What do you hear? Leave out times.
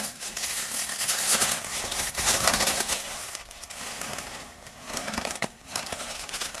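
Folded paper sheets crinkling and rustling as hands unfold them.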